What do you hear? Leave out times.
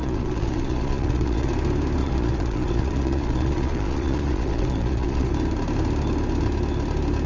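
Diesel engine of a Volvo B7TL double-decker bus heard from inside the passenger saloon, running steadily as a low drone with a thin steady whine above it.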